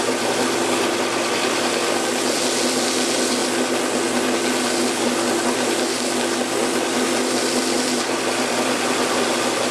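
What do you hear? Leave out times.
Bench belt sander running steadily under its motor, with a workpiece pressed against the abrasive belt in passes that brighten the sound at intervals.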